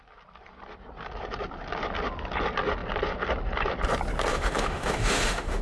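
Przewalski's horses shifting in wet mud and shallow water at a water hole: a dense patter of crackling, scraping and splashing that builds over the first two seconds and grows louder for a moment about five seconds in.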